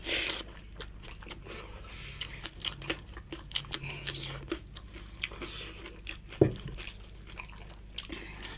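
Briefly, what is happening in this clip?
Close-up eating sounds of two people eating rice and chicken curry with their hands: wet squelches from fingers working the rice, and chewing and lip smacks. These come in scattered short bursts over a steady low hum.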